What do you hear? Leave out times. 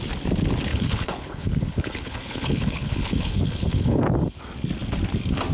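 Silverback Slider LT mountain bike descending a muddy, leaf-covered trail: tyres churning over dirt and the bike rattling and knocking over bumps.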